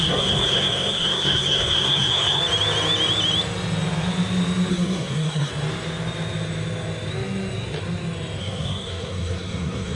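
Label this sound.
alarm siren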